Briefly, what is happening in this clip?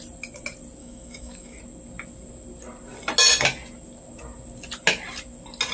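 Spoons and forks clinking and scraping on plates and a bowl during a meal, in scattered light clicks with a few sharper clinks.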